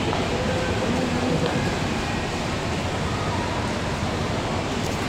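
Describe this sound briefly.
Steady, noisy hubbub of an indoor swimming arena during a race, with faint voices in it now and then.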